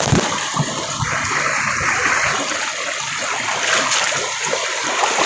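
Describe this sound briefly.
Shallow river running over rocks with a steady rushing hiss, broken by a few sharp splashes of footsteps in the water.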